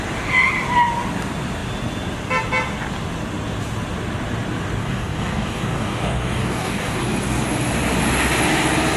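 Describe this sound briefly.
Transit buses running and pulling past, a steady engine drone over traffic noise.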